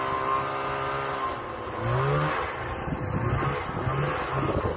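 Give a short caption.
1977 Ski-Doo Olympic 340 snowmobile's two-stroke engine revving up and down as it is ridden, its pitch rising and falling again and again.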